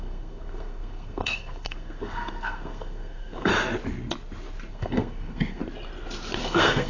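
Someone eating rice and pickle by hand from a ceramic plate: small clicks and clinks against the plate, with mouth and chewing noises. There are two louder noisy bursts, one about three and a half seconds in and a stronger one near the end.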